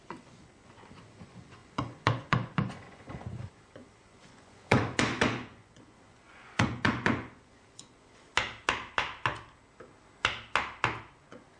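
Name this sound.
hammer and chisel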